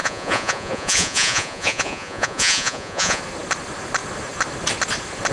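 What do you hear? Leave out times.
Automatic dual-lane liquid filling machine running: many sharp irregular clicks and clatter of small plastic bottles and machine parts.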